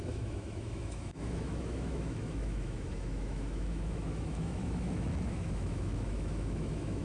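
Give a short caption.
Steady road and engine rumble from inside a moving vehicle, heavy in the low end, with a few faint sharp clicks scattered through it.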